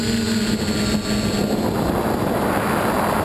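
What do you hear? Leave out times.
FPV drone's electric motors and propellers whirring, heard from the onboard camera: a steady hum with a thin high whine that wavers in pitch.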